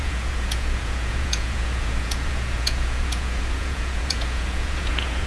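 Computer mouse button clicking: about nine short, sharp clicks at uneven intervals of roughly half a second to a second, as nodes are picked up and moved. A steady low hum runs under them.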